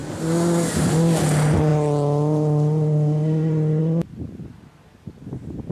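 BMW E36 rally car's engine running at high revs at full throttle as the car races past on a gravel stage. The pitch dips briefly twice, then holds steady and high. About four seconds in the sound cuts off abruptly, and fainter, uneven engine noise from the car further off follows.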